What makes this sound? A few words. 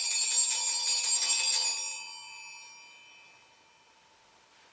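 altar bell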